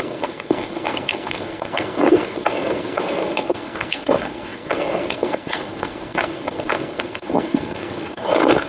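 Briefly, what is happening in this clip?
A person slurping mouthfuls of noodles in dark sauce.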